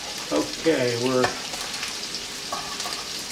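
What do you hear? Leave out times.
Prawns and sliced garlic sizzling in olive oil and butter in a stainless steel sauté pan over medium-high heat: a steady frying hiss with fine crackles.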